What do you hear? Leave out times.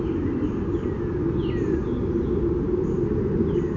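Songbirds singing over a steady low rumble.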